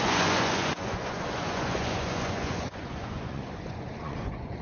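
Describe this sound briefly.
Wind blowing over the microphone and sea water rushing past a sailboat's hull. The noise changes abruptly a few times.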